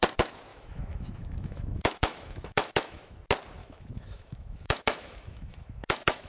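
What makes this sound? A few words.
rifle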